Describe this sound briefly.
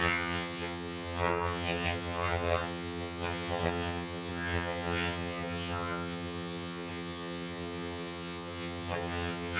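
Kitchen knife slicing sweet peppers on a countertop, with irregular knocks and clicks of the blade and of containers being handled.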